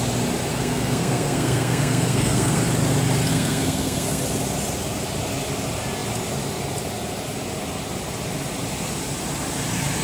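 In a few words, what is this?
traffic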